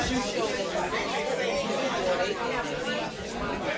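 Several people talking at once in casual, overlapping chatter, no single voice standing out.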